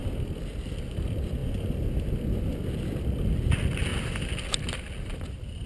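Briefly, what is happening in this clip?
Wind buffeting a helmet-mounted camera's microphone, together with mountain-bike tyres rolling fast over a gravel road.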